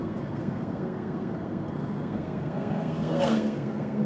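Steady road and wind noise of a moving car heard at an open window, with a brief louder burst about three and a half seconds in.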